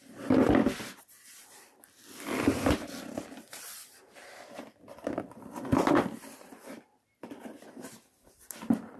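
Cardboard shipping box being handled and turned over by hand: four separate bursts of rubbing, scraping and dull knocks.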